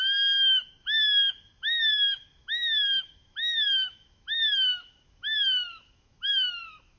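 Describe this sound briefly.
Kiwi calling.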